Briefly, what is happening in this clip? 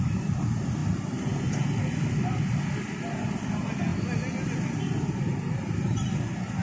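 Many small motorcycle and scooter engines running and pulling away together in dense, slow traffic.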